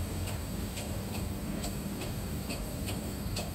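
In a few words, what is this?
ticking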